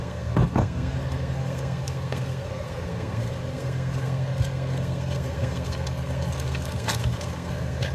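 Hands squeezing and working a stiff, too-thick plaster-of-Paris texture paste in a plastic jug, with two sharp knocks close together about half a second in and another about seven seconds in, over a steady low hum.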